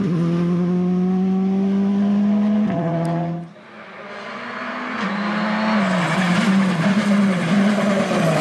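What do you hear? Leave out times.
Turbocharged four-cylinder Rally2 cars, starting with a Hyundai i20 Rally2, driven flat out on a tarmac stage one after another. The engines rev hard, stepping up and down through gear changes and lifts for the bends, with tyre squeal.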